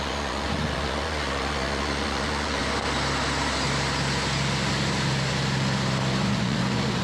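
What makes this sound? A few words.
vehicle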